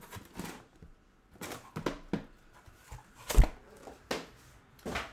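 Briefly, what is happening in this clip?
A corrugated cardboard case being opened and handled.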